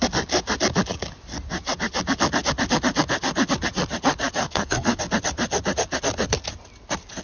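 Victorinox Swiss Champ's small folding wood saw cutting through a wooden stick, in quick, even back-and-forth strokes that cut on both push and pull. The strokes pause briefly about one and a half seconds in and again near the end.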